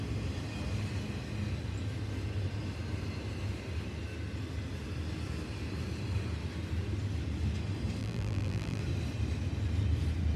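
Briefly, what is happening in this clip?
Double-stack intermodal well cars rolling past on the rails: a steady low rumble of wheels and trucks, with faint thin high squeals above it.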